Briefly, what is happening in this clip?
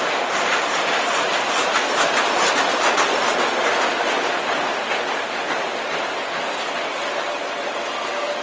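Autorack freight cars of a passing freight train rolling by close at hand.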